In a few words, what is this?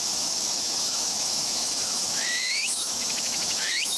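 cicada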